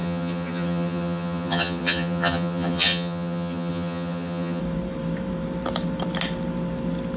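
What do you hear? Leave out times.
Irregular light clinks and taps of a ceramic bowl and glass baking dish as buttered breadcrumb topping is scattered by hand over macaroni, about fifteen in all, over a steady low hum.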